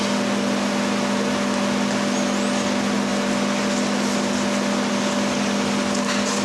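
Steady electrical hum of a few fixed tones over a background hiss. A brief faint rustle about six and a half seconds in, as a leather thong is pulled through a strap hole.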